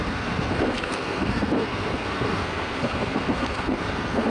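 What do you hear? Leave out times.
Wind buffeting the microphone and a low road rumble from a moving bicycle, with a large vehicle overtaking close by.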